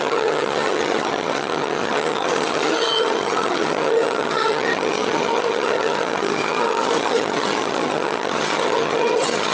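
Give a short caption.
Loaded grain train of covered hopper cars rolling past, steel wheels clacking over the rail joints in a steady run of clicks, with a steady ringing tone running through it.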